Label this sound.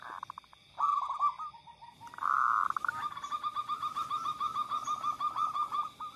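zebra dove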